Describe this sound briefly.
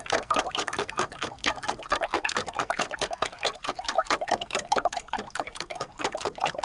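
A metal utensil beating raw duck eggs in a stainless steel bowl: rapid, even strokes of sloshing egg and clicking on the bowl.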